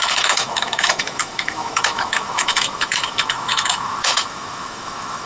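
Typing on a computer keyboard: a quick run of keystrokes for about four seconds, ending in one sharper key press, then the typing stops.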